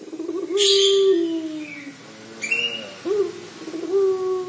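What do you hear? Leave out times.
Puter pelung, a caged ringneck dove, cooing in the drawn-out 'crying' (menangis) style: low coos that swoop up and down.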